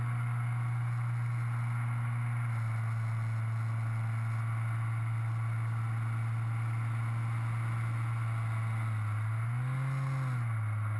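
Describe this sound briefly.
Propeller engine of a small aircraft droning in flight.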